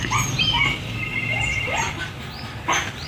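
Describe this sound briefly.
Birds chirping.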